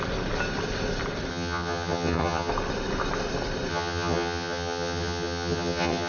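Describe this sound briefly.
Pho broth simmering faintly in an enamelled pot on a gas burner, with soft bubbling and small taps of a plastic ladle as broth is scooped out.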